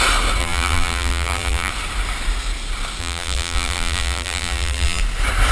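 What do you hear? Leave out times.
Wind buffeting the microphone of a helmet-mounted action camera during a downhill ski run, a steady low rumble, with the hiss and scrape of skis carving packed snow swelling in several surges as the skier turns.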